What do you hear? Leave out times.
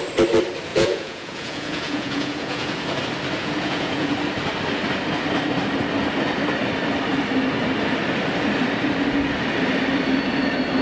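Steam locomotive 5917, a 59 class, running past with its train.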